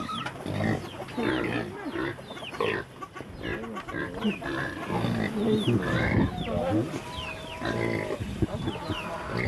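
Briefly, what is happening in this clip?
Kunekune pigs grunting and squealing at feeding time, begging for food, with a run of short high calls throughout.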